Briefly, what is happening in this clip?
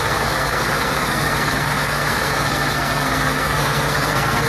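International dump truck engine running steadily at idle while the hydraulic hoist raises the dump bed.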